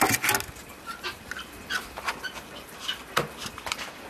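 Small plastic lids being handled and pressed onto plastic cups: a cluster of sharp plastic clicks near the start, one loud snap about three seconds in, and light tapping and ticking between.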